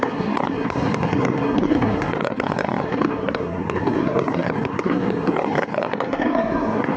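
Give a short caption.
Many fireworks and firecrackers going off at once across a city.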